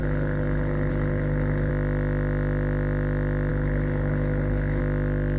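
JL Audio 10W7 subwoofer, driven by a JL 500/1 amplifier, playing a steady 50 Hz sine-wave test tone: a constant low hum that does not change.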